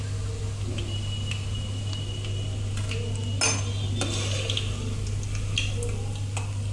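Hot oil sizzling faintly under shallow-fried egg halves as a perforated steel skimmer scoops them out, with a few sharp metal clinks of the skimmer against the steel pan and plate, the loudest about three seconds in.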